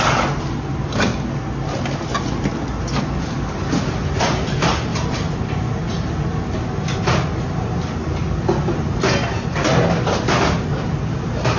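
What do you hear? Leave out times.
Kitchen clatter: scattered sharp knocks and clinks of dishes and steel trays being handled, over a steady low hum.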